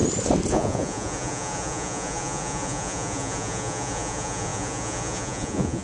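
Truck engine running at a steady speed, a low even drone, with a couple of rough rustling bursts near the start and near the end.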